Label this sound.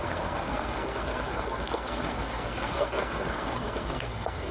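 sizzling sauce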